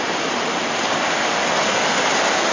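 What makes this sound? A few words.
water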